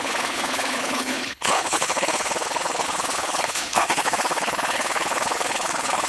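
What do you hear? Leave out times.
Impact wrench with a 13 mm deep socket hammering nuts down onto the rocker step bracket studs.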